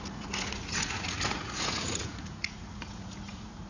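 Small wood fire in a folding metal firebox stove, crackling faintly with irregular pops.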